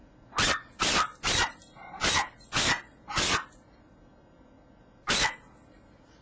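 Yorkshire terrier barking: six sharp, quick barks about half a second apart, then a single bark near the end.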